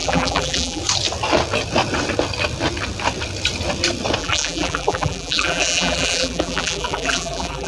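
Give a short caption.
Close-miked wet eating sounds: chewing and smacking on mouthfuls of rice with shahi paneer curry, mixed with squelching as fingers knead the rice into the gravy. A steady run of small wet clicks.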